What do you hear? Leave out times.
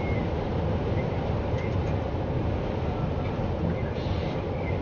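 Steady engine and tyre noise inside a vehicle cruising at motorway speed, deep and even.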